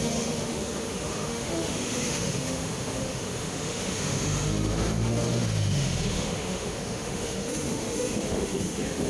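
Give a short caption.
Street traffic heard from a moving motorcycle: engines running.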